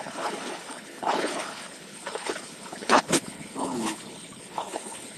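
Water sloshing and splashing as a person wades through a pond handling a fishing net, irregular and uneven, with a sharp splash about three seconds in.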